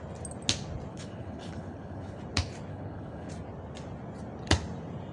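Bare feet landing on a concrete floor as a child jumps from circle to circle: three sharp slaps about two seconds apart, over a steady background hiss.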